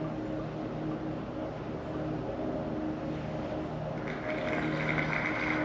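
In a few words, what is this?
engine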